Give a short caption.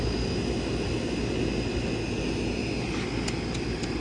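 A steady low mechanical drone with a faint high whine held on one pitch, unbroken throughout.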